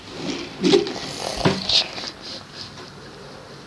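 Plastic Lego pieces clicking and rubbing as the Batmobile model's movable parts are handled. There are a few light clicks in the first two seconds, and then it goes quiet.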